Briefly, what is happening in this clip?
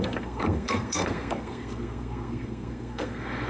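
Thread chaser being turned with an adjustable wrench in a bicycle crank arm, cleaning out damaged crank-puller threads.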